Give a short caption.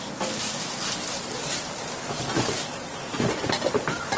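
Plastic blender cups and parts being lifted out of a cardboard box and set down on a table: light handling noise and small knocks.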